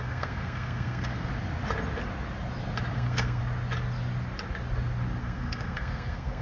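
Light metallic clicks and taps at irregular intervals from a small adjustable (crescent) wrench being fitted and turned on a carburetor's 5/16 mounting bolt, over a low hum that breaks off and returns a few times.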